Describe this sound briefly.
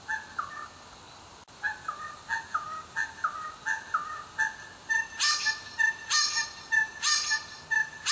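Little wattlebird calling over and over.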